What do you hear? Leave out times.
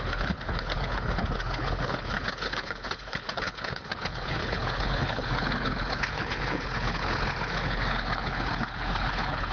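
John Deere 8430 four-wheel-drive tractor's turbocharged six-cylinder diesel running loudly as the tractor climbs onto a Chevy Beretta.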